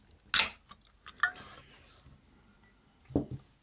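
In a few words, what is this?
drink can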